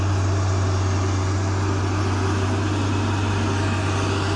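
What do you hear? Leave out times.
Diesel engine of a Komatsu D53A crawler bulldozer running loud and steady while pushing soil.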